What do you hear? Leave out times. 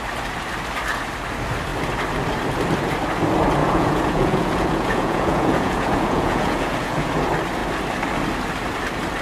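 Steady rain falling.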